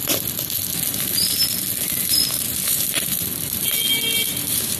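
Egg frying in oil in a metal ladle over wood embers: a soft, crackly sizzle, with two sharp pops, one just after the start and one about three seconds in.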